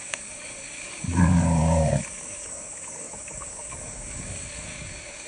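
A pig gives one low, drawn-out grunt about a second in, lasting about a second. A single sharp click comes just before it.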